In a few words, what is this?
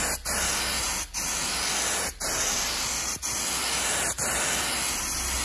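spray can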